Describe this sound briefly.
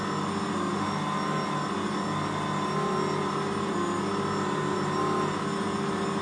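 Ankarsrum 6230 stand mixer running steadily while kneading bread dough.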